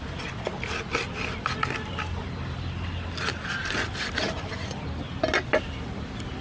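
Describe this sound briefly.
Meat cleaver chopping raw chicken on a round wooden chopping board: scattered, irregular knocks of the blade striking the wood, about ten in all.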